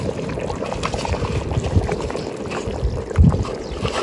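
Zirvak broth of onion, carrot and boiling water bubbling in a cast-iron kazan over a wood fire. There is a low thump about three and a half seconds in and a sharp knock near the end.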